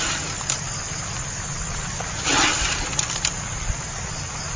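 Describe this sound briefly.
Granular 14-14-14 fertilizer broadcast by hand over a rice paddy.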